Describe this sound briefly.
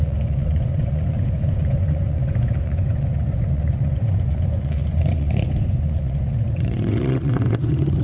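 A large group of Harley-Davidson V-twin motorcycles riding together, heard from among the bikes: a steady low engine drone.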